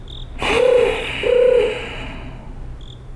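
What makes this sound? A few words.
cricket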